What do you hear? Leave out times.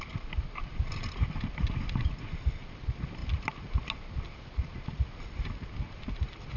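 Mountain bike rattling and jolting over dirt, roots and rocks on singletrack, a steady run of low knocks.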